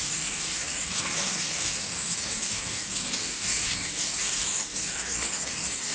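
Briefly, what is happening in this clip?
Oil sizzling steadily in a large iron wok as a masala mixture fries in it.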